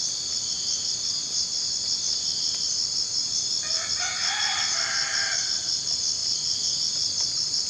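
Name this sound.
rooster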